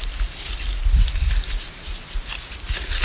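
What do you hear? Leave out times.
Footsteps through dry undergrowth: irregular crackling and rustling of dry leaves and twigs.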